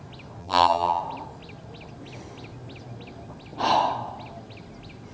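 A man breathing out hard through the mouth twice, about three seconds apart, as part of a paced yogic breathing exercise (in through the nose, out through the mouth). A faint, rapid, regular chirping runs under it.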